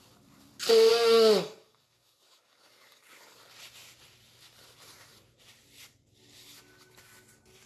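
A man blowing his nose hard into a paper towel: one loud honk of about a second, its pitch dropping at the end. It is followed by softer rustling and rubbing of the paper as he wipes his face. His nose is running from the heat of a Carolina Reaper chip.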